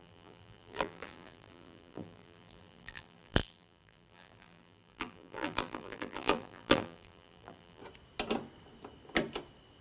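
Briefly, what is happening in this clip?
Hand ratchet clicking in short quick runs as the headlight mounting bolts are driven, with scattered knocks and rubbing of tools against metal and plastic. A faint steady high tone runs underneath.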